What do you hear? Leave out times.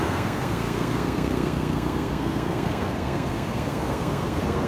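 Surf washing onto the beach with wind on the microphone.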